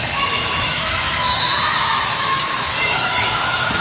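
Indoor volleyball play in an echoing gym: a few sharp smacks of the ball, about a second and a half apart, over sneakers squeaking on the court and spectators chattering.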